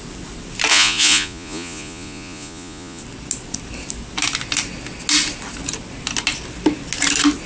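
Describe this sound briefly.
Small plastic building bricks being handled and pressed together: irregular light clicks and snaps, sometimes several in quick succession.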